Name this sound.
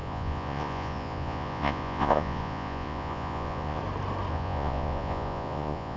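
longboard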